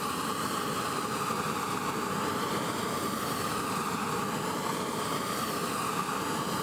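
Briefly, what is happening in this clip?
Hand-held gas torch burning with a steady hiss and a held tone as it heats and melts thermoplastic repair granules into a pothole patch.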